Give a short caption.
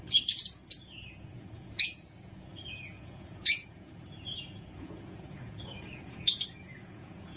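Alexandrine parrot giving short, sharp screeches and chirps.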